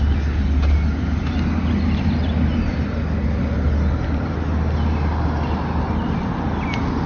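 Outdoor ambience on a walk: a steady low rumble with light footsteps and a few faint bird chirps.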